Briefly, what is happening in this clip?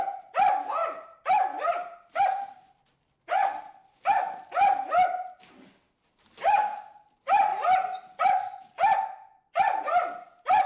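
Rat terrier barking at goldfish in a pond: rapid, high, repeated barks in runs of several, broken by short pauses.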